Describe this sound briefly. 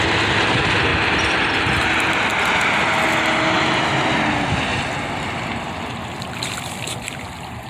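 A distant engine drone.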